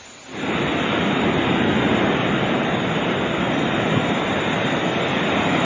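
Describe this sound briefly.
Ocean surf breaking and washing up the shore: a steady rush of water that swells and eases.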